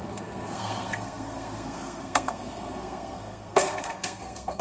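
Sharp metallic clinks and knocks as a tight steel drive plate is worked loose and levered off the crankshaft, about six in all, the loudest near three and a half seconds in, over a steady low hum.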